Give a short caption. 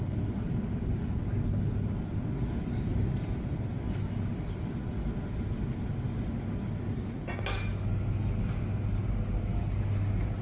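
New York City subway trains standing in the station, their equipment giving a steady low hum and rumble.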